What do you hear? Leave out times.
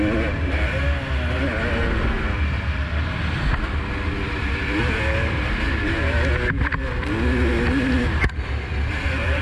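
Single-cylinder two-stroke engine of a 1985 Honda CR250R motocross bike revving hard, its pitch climbing and dropping over and over as the throttle opens and closes through the gears, over a steady low rumble.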